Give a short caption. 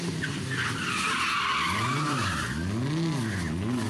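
Audi quattro rally car's turbocharged five-cylinder engine revving hard past the camera several times, its pitch climbing and dropping as it goes up and down the gears, with tyre squeal on the tarmac.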